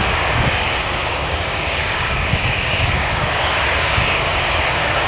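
ATR 72 twin-turboprop airliner on approach, its engines and propellers giving a steady, distant drone that slowly swells and eases.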